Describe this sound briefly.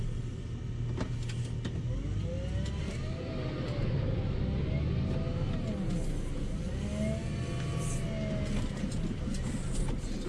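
Volvo L60H wheel loader's diesel engine working while pushing snow, heard from inside the cab.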